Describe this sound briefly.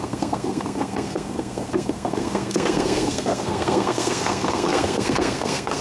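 Hands working on a helmet's plastic shell and communicator mount: faint, scattered small clicks and rustles as the small mounting screws are turned by hand and the helmet is shifted.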